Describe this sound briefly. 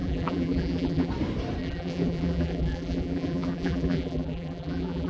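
Tokyo Metro 05 series electric commuter train heard from inside the car, rolling at speed: a steady rumble of wheels on rail, with sharp clicks as the wheels pass over rail joints and switches.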